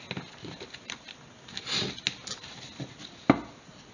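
Pokémon trading cards being handled: a series of light taps and rustles as stacks of cards are gathered and shuffled on a cloth-covered table, with one louder knock near the end.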